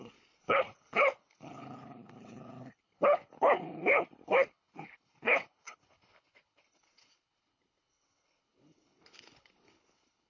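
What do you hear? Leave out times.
Small dog barking excitedly in quick runs of short barks, with low growls in between, while it digs into an animal's burrow.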